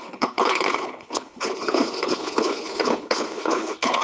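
Parts of an aquarium overflow being popped off and pulled apart by hand: irregular clicks, knocks and rustling.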